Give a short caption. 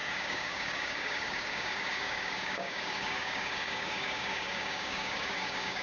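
Band sawmill running steadily, its vertical blade sawing through a teak log, with a steady high tone over the machine's hum. Two small clicks come in the later part.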